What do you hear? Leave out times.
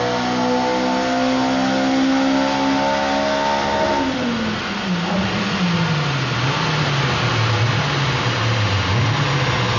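Honda Civic Type R's K20A2 2.0-litre four-cylinder VTEC engine with a Piper exhaust, run on a chassis dyno.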